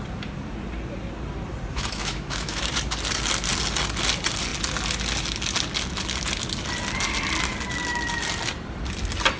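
A plastic bag crinkling and rustling for several seconds as it is handled, then a light click near the end.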